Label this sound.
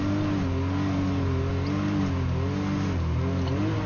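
UTV engine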